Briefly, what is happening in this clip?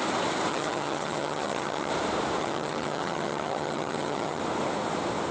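Heavy surf breaking on a beach.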